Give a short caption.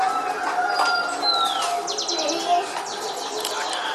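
Several birds chirping and calling at once, with quick trills and falling whistles.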